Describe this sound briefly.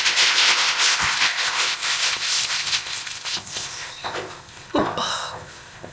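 Newspaper being crumpled, torn and stuffed into a wood stove among kindling.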